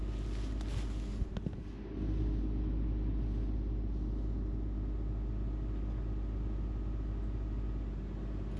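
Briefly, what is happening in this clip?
Excavator's diesel engine running steadily with a low rumble.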